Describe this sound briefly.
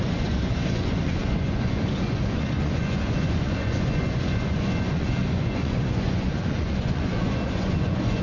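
Empty open-top coal gondolas of a freight train rolling past: a steady, loud rumble of steel wheels on rail with clickety-clack over the rail joints, and a faint steady high-pitched ringing above it.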